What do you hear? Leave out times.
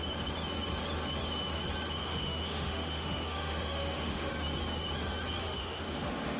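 Tractor engine running under load as it pulls a multi-row precision seed planter, with a high wavering whine over a steady low hum.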